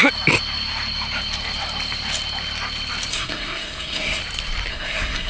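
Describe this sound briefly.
Dog barking.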